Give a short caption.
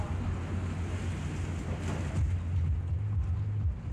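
Wind buffeting the microphone over the low rumble of a boat underway on choppy water.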